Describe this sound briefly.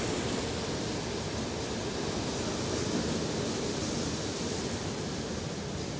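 Ten-car ER9M electric multiple unit passing along the platform at speed.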